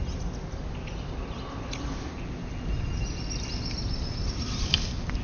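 Open-air river ambience: a steady low rumble of wind and water, with faint thin bird calls and a few short clicks near the end.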